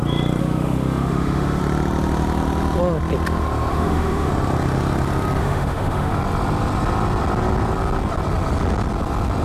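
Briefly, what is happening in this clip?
A sport motorcycle's engine running under way.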